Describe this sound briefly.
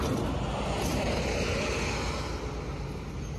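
Rear-loader garbage truck running at the kerb, its hydraulic compactor working: a steady whine from the hydraulics under the diesel engine, with several metal bangs and clanks from the loading hopper and packer.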